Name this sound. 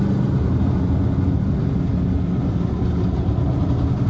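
race car engine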